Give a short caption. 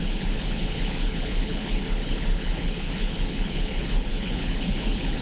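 Steady road noise of a moving vehicle on a rain-soaked expressway: tyres hissing on the wet pavement over a low engine and road rumble.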